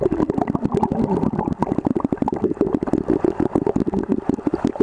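Water heard from a camera held under the surface: a dense, irregular bubbling and crackling over a low churn, muffled, with almost no treble.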